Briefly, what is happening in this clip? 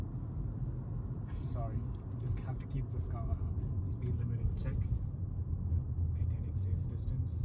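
Steady low road and engine rumble inside a moving Honda car's cabin, with occasional faint clicks.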